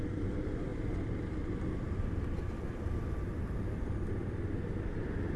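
Steady low rumble of a motorcycle engine and road noise while riding at an even speed, with a faint engine hum.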